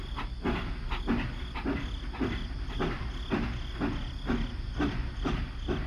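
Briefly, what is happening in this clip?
Battery-powered toy steam locomotive running along plastic track.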